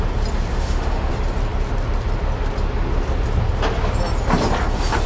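Heavy wrecker truck's diesel engine running steadily, with a few short knocks about four seconds in.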